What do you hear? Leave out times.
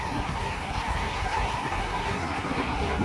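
Semi-truck diesel engine idling steadily, a low rumble with a steady whine over it.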